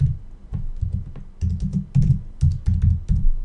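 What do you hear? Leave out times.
Typing on a computer keyboard: irregular quick keystrokes.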